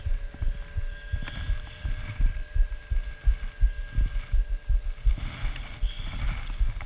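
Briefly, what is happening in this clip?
Dense, irregular low thumping and rumbling as a sled runs over groomed, ridged snow, the jolts carried into a camera mounted on the sled.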